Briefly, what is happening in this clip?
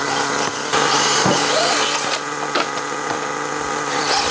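HPI Savage XL nitro engine idling steadily on its break-in tank. Over it, the whirr of a small electric RC car's motor rises and falls several times as the car accelerates and slows on the road.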